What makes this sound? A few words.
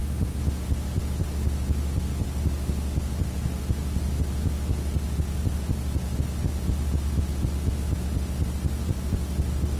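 electrical hum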